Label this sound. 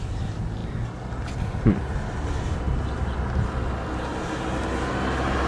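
vehicle engine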